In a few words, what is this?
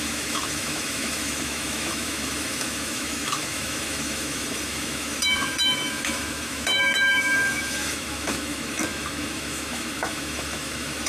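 frying pan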